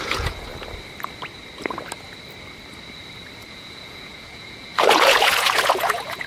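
A large fish thrashing and splashing in shallow water as it is let go by hand: a sudden burst of splashing about four and a half seconds in that lasts about two seconds and dies away, after a few small splashes of the fish being handled in the water.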